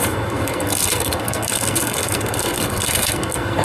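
Plastic packaging and paper crinkling as they are handled, in short irregular bursts of crackle, the loudest about a second in and again around three seconds.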